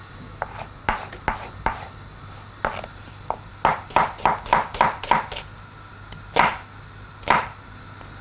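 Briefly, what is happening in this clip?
Kitchen knife chopping an onion on a wooden cutting board: irregular sharp knocks of the blade hitting the board.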